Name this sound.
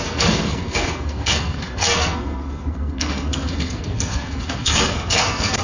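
parrot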